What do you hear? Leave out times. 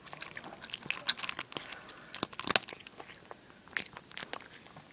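A cat crunching dry kibble from a bowl: irregular sharp crunches as it bites and chews.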